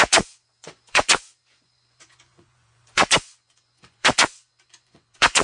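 Pneumatic nailer firing five times into the dovetailed corners of a wooden beehive box, each shot a sharp double crack, a second or two apart.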